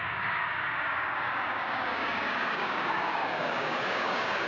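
Jet airliner's engines running loud and steady as the plane passes close, their pitch falling slowly.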